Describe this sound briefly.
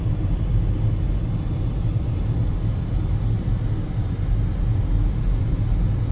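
Loud, steady low rumble.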